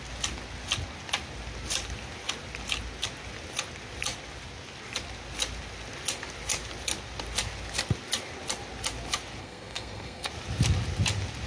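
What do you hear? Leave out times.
Long-bladed hand hedge shears trimming the foliage of a ficus topiary.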